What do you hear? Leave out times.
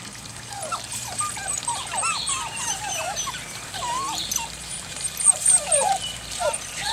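A litter of young puppies whining and yipping in many short squeaks that bend up and down.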